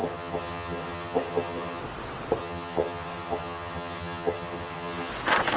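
Dry-erase marker writing on a whiteboard: faint, irregular short squeaks and taps as the strokes of each letter are drawn. A brief louder noise comes near the end.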